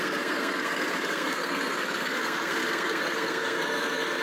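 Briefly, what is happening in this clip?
Walk-behind power tiller's single-cylinder diesel engine running steadily under load, with a knocking beat, as it puddles a flooded paddy field.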